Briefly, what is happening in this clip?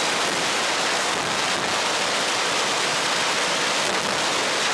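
Massed machine-gun fire from many guns at once, blending into one dense, steady noise with no separate shots standing out.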